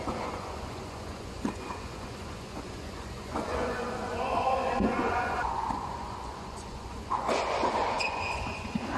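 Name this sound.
tennis ball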